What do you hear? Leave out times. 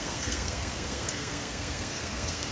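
Steady rain falling.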